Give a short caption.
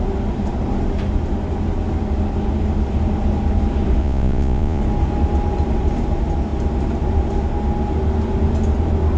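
Gillig Advantage low-floor transit bus's engine and drivetrain heard from the driver's seat while driving in traffic: a steady low rumble with a faint whine that drifts in pitch with road speed.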